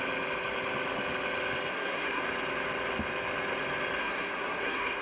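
Steady machine hum with several fixed tones inside an aircraft cabin full of running instrument racks, with a single short knock about three seconds in.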